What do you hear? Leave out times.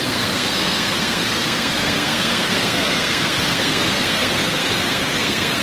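Steady rush of a waterfall and fast-flowing stream, whitewater pouring over rock. Its sound shifts abruptly a few times.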